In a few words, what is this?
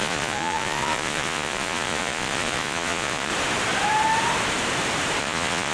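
cry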